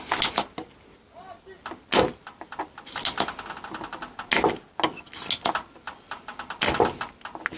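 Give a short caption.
Spring-loaded desoldering pump (solder sucker) being cocked and fired again and again at solder joints.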